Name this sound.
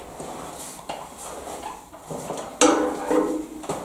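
radiator roller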